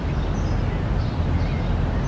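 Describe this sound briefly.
Birds chirping, many short high calls scattered throughout, over a steady low rumble of background noise.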